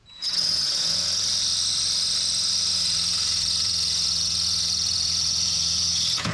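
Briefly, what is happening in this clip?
Cordless drill with a quarter-inch bit drilling out the screw holes in a motorcycle's rear fender, running at a steady speed with a high whine from the bit cutting.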